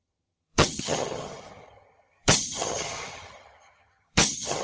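Three rifle shots fired at hogs, less than two seconds apart, each followed by a rolling echo that dies away over about a second and a half.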